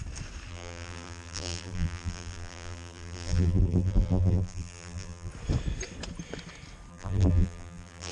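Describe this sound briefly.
Pivot Firebird mountain bike descending rocky dirt singletrack: tyres crunching and rolling over dirt and rock, with frequent short knocks and rattles from the bike.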